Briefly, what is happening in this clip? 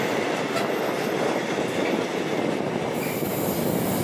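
Long container freight train rolling past.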